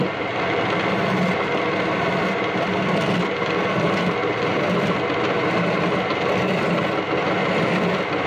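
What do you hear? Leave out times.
Wood lathe running steadily while a hand-held turning tool cuts and scrapes a spinning wooden spindle, shaping beads into it: a continuous scraping over the machine's steady running.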